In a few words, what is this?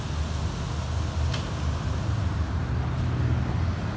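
traffic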